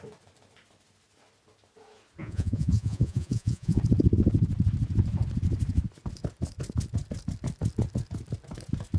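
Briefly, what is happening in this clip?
Hands massaging a man's hair and scalp.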